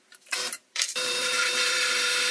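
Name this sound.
metal lathe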